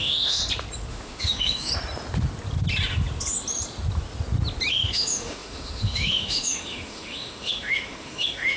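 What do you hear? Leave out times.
Several songbirds singing at once: many short chirps, whistles and trills overlapping, with no pause.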